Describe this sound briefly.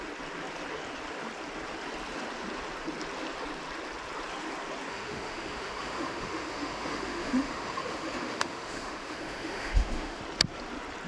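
Steady rush of flowing river water.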